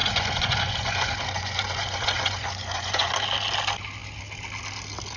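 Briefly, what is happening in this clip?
Metal toy city bus pushed by hand along a rough concrete wall, its wheels rolling and scraping on the gritty surface in a few long pushes with a quieter pause in between.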